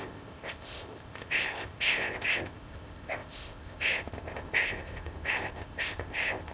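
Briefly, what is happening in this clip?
A felt-tip marker scratches across paper in quick, irregular strokes while filling in an area with colour. It is faint.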